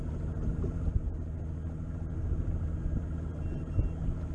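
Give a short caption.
Bass boat's outboard motor running as the boat travels across the lake, steady and getting gradually louder.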